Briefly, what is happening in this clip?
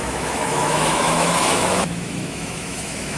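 Diesel tour buses passing on a road, engine running with tyre and road noise.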